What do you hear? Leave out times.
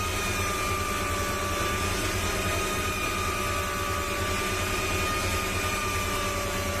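Jeweller's handheld rotary tool running steadily with a high whine that wavers slightly in pitch, its small burr working the surface of a gold pendant.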